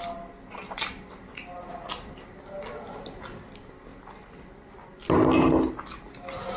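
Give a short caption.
Close-up eating sounds: soft wet mouth noises and small clicks of chewing and hand-mixing rice with gravy.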